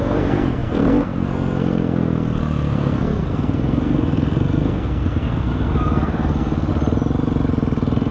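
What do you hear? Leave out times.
Several motorcycle engines running together, their pitches rising and falling as they rev.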